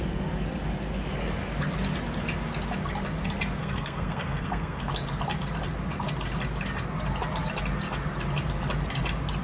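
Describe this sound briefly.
Golden retriever lapping water from a bowl.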